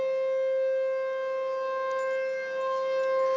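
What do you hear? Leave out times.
Power plant warning siren sounding one steady, held tone with several overtones, loud and unwavering.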